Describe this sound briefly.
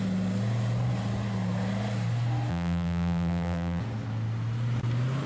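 Engines of lifted mud-bog trucks running hard under throttle through a mud pit.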